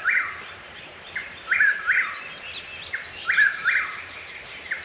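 A bird calling over and over in short, mostly paired notes, one pair about every two seconds, a call it has kept up for an hour.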